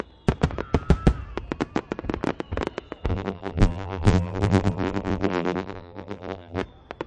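Aerial fireworks shells bursting in dense volleys during a finale barrage: a rapid, irregular run of sharp bangs, several a second, that thickens about half a second in and peaks around the middle.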